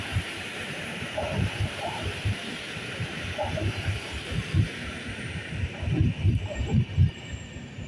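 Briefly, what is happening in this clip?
Electric locomotive and its passenger coaches passing close by. The wheels keep up a steady rolling hiss, with repeated clatter as the wheelsets pass over rail joints and points.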